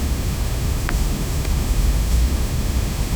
Berlin Wall of Sound, rudow border birch grove 080909
Berlin, Germany